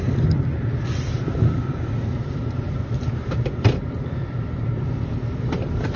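2008 Chevrolet Tahoe's V8 engine idling steadily, heard from inside the cab, with a few light clicks about three and a half and five and a half seconds in.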